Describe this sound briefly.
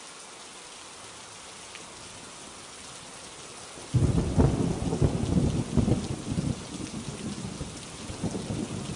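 Heavy rain on a tin roof, a steady hiss.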